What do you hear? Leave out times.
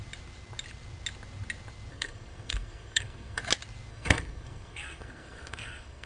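Irregular small metal clicks and taps of a screwdriver working at a Kohler engine's carburetor body, and of the carburetor being handled.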